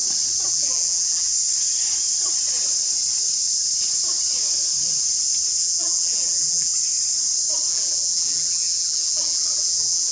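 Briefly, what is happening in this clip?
A steady, high-pitched chorus of insects, an even shrill drone with no pauses.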